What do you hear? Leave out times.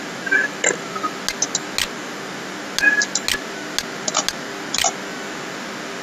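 Computer mouse clicking at irregular intervals, some clicks in quick pairs such as double-clicks, over a faint steady hum.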